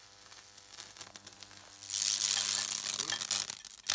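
Microwave oven transformer humming steadily while its high voltage burns a fractal path through wet wood, with faint crackling. About two seconds in, a loud hissing, crackling electric arc flares for about a second and a half, then a few sharp snaps follow.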